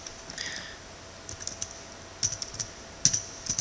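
Typing on a computer keyboard: a few separate keystrokes, mostly in the second half, over a steady background hiss.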